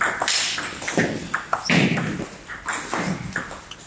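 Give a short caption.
Table tennis rallies: a plastic ball clicking sharply off the bats and the table in quick, irregular runs of strikes, with short pauses between points.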